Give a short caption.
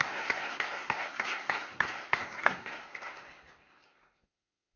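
Audience applauding.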